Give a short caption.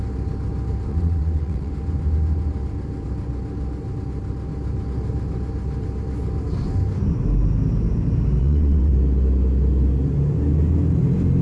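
Mercedes-Benz O500U city bus with Voith automatic transmission running, heard from inside the cabin: steady diesel and driveline rumble with a thin whine over it and a few short rattles.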